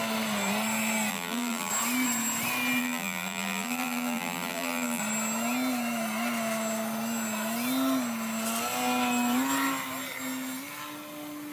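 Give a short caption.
Electric motor and propeller of a small foam RC aerobatic plane hovering on its prop, its whine wavering up and down with constant throttle corrections.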